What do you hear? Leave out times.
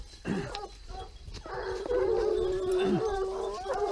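Pack of Gascon Saintongeois hounds giving tongue together on a wild boar's trail: a continuous overlapping chorus of baying and howling.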